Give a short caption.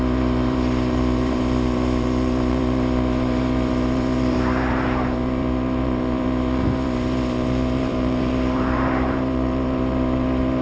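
Dirt bike engine running at a steady pitch as the bike cruises.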